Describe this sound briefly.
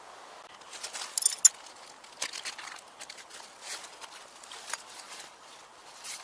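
Rustling of the bivi bag's waterproof fabric and crunching of dry leaf litter as a person gets out of the bag and moves about beside it.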